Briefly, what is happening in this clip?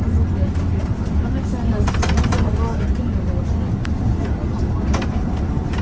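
Inside a moving Istanbul tram: the steady low rumble of the tram running on its rails.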